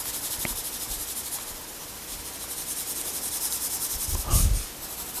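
Graphite pencil shading strokes scratching faintly across drawing paper, with one louder soft thump about four and a half seconds in.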